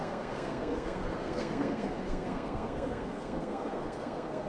Museum Ludwig, Cologne, Opening Exhibition Gerhard Richter Abstract Paintings
Atmo at the opening of the exhibition "Abstract Paintings" by the German painter Gerhard Richter.
Cologne, Germany, 6 May 2009